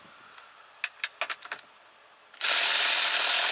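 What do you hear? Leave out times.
A few light clicks.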